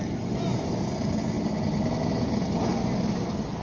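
Several motoball motorcycles running together, their engines revving as the riders pull away across the dirt pitch.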